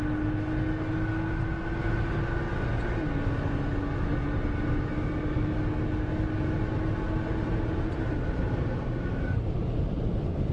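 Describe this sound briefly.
Nissan GT-R R35 twin-turbo V6 with a NISMO titanium exhaust, heard from inside the cabin at track speed.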